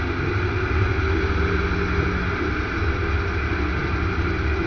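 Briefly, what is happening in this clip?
Heavy truck's diesel engine and tyre noise heard from inside the cab at steady motorway cruising speed: a continuous low drone.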